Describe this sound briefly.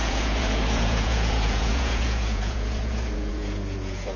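Loaded dump truck driving past close by.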